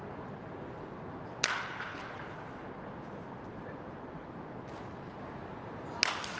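Two sharp cracks of a wooden bat striking a baseball in a netted batting cage, about four and a half seconds apart, each with a short ringing tail. A fainter click falls between them, over steady room noise.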